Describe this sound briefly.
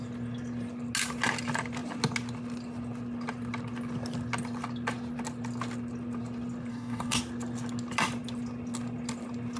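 Scattered clicks and taps of a screwdriver and hard plastic parts being handled while screws are driven into a Big Mouth Billy Bass singing fish's plastic body, over a steady low hum.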